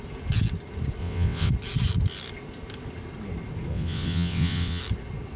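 Fishing reel being cranked while a fish is fought on the line: uneven mechanical whirring and ratchety clicking in short spells, with a longer rush of noise about four seconds in.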